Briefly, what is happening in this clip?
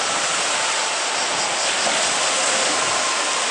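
Steady wash of sea waves against a concrete seawall, an even hiss with no distinct splashes.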